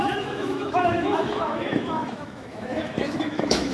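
Players' voices calling out across an outdoor netted cricket court, with one sharp knock near the end.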